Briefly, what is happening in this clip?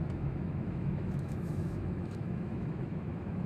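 Steady road and tyre noise with engine hum of a car at motorway speed, heard from inside the cabin.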